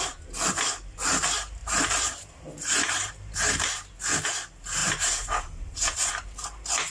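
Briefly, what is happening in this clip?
A knife dicing an onion on a plastic cutting board.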